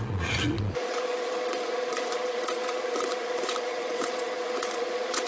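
Kitchen knife cutting through a head of napa cabbage kimchi and tapping the cutting board, sharp taps about twice a second from about half a second in, over a steady hum.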